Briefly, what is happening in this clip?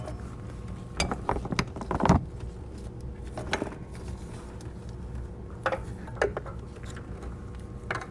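Irregular metal clinks and knocks of an oxygen-sensor socket on a long half-inch extension and ratchet, working the front oxygen sensor loose, over a faint steady hum.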